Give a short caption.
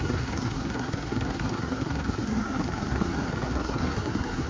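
Predator 459 single-cylinder four-stroke engine of an off-road buggy running under way through a torque converter.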